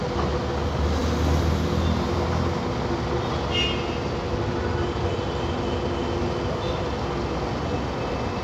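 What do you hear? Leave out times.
Electric trams at a street stop: a steady running hum with street noise.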